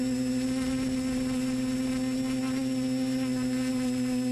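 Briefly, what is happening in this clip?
Disco Pro multirotor's electric motors and propellers humming steadily in flight, heard from the camera on board, the pitch dipping slightly a few times as the throttle changes.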